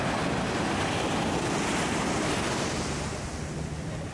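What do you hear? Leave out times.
Ocean surf breaking and washing up a sandy beach, with wind noise on the microphone.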